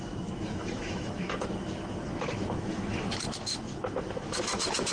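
A few light clicks and taps of a tool on the blower's plastic fan hub, then, from about four and a half seconds in, a ratchet clicking rapidly and evenly, about eight clicks a second, as the fan's bolts are driven in. The footage is sped up three times, which quickens the clicking.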